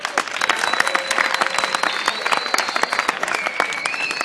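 Audience applauding as a drum solo ends, with dense clapping and a few long, shrill whistles held over it.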